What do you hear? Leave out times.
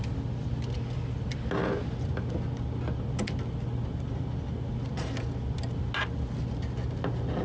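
Scattered small clicks and taps as a card-stock box, lace and crafting tools are handled and trimmed, over a low steady hum.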